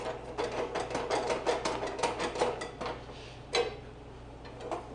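Rapid metallic clicking and rattling for about three seconds, then two single clicks, as a rectangular steel tube is shifted and set in the vise of a portable metal-cutting bandsaw; the saw blade is not running.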